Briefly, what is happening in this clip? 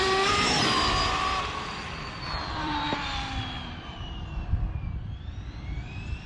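Twin-motor Arrma Infraction RC car with two 1700 kV brushless motors making high-speed passes: a high motor whine rises in pitch as it approaches, is loudest as it goes by, and drops in pitch as it moves away.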